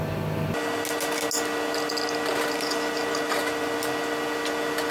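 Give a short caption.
Scattered light clicks and taps of wiring being handled: harness leads and connectors fitted onto a pair of horn terminals and laid against a battery, in small clusters over a faint steady hum.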